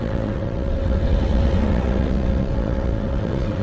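Idling engine hum and low rumble heard from inside a stationary lorry cab, with a passing vehicle swelling louder between about one and two and a half seconds in.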